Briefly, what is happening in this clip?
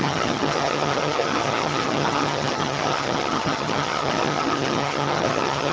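Fast-flowing water rushing steadily down a concrete irrigation canal, an even rush without breaks.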